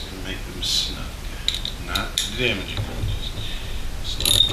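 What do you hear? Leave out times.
Irregular small metallic clicks and taps of a hand tool on a motorcycle steering damper's mounting bolts as they are snugged up.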